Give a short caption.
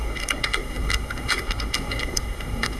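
Irregular small sharp clicks and ticks from a computer mouse's bare circuit board, its microswitches and scroll wheel, as it is handled during repair of a dead left button.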